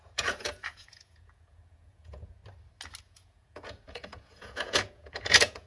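Plastic clicks and clacks of a Toshiba RT-8055 boombox's cassette deck being handled: the tape door worked and a cassette loaded into Tape 1, a dozen or so separate sharp clicks with the loudest clack about five and a half seconds in.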